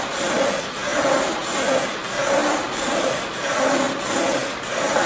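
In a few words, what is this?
drawing machine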